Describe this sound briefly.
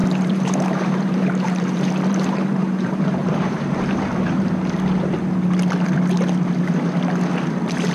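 Kayak paddle blade dipping and splashing in sea water, with water lapping around the boat and wind on the microphone. A steady low hum runs underneath.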